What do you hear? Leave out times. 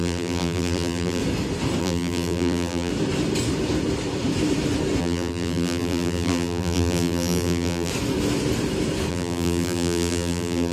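Freight wagons of a long goods train rolling steadily past at close range. There is a continuous rumble of steel wheels on rail with a steady low hum, and scattered sharp clicks and clanks as the wheels run over the rail joints.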